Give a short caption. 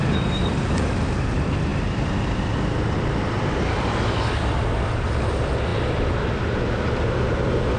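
Steady low rumble of engine and tyre noise from a vehicle driving along a town street, unchanging throughout.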